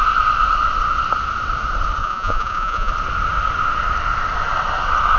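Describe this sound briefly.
Wind rumbling on the microphone of a camera mounted on a moving bicycle, over a steady high hum, with cars passing faintly on the adjacent road.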